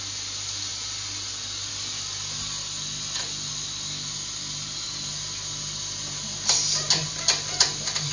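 Steady hiss of water from the high-level cistern refilling, over a low hum. Near the end comes a quick run of sharp clicks and knocks.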